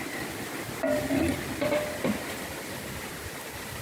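A few faint, brief voice sounds about a second in, then a quiet outdoor background.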